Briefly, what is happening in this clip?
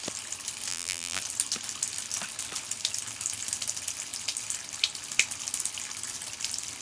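A thin stream of water running from a bathtub faucet and splashing into the tub: a steady hiss with many small irregular splashing ticks.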